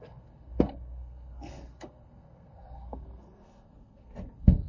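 A few scattered light knocks, then a sharp clunk near the end as the driver's door of a Ford Transit van is opened.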